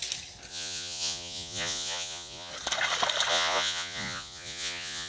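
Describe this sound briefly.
Two German hunting terriers (Jagdterriers) play-fighting.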